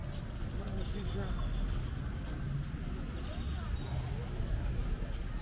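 Street ambience: steady traffic noise from passing cars, with indistinct voices in the background.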